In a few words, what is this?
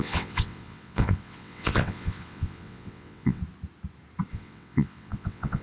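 computer keyboard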